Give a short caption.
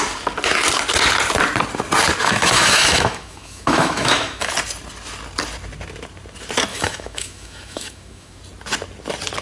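Toy doll boxes being unpacked by hand: clear plastic window packaging and cardboard crinkling and rustling. There are two long bouts of dense crinkling, with scattered lighter rustles and clicks between and after them.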